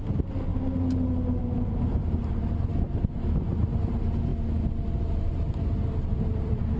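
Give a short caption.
Audi B5 S4's 2.7-litre twin-turbo V6 heard from inside the cabin at track pace, its pitch climbing under acceleration and dropping off for braking, several times over.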